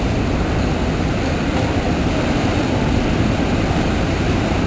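Rough ocean surf breaking and washing over rocks: a steady rush of water with a strong low rumble.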